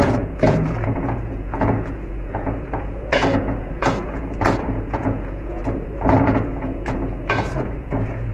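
Silicone spatula scraping and knocking against an aluminium pan as a thick, wet besan mixture is stirred, in irregular strokes about once or twice a second.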